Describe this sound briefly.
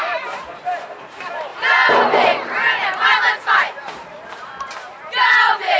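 Crowd voices at a football game: spectators and sideline players talking and shouting over each other, with no clear words.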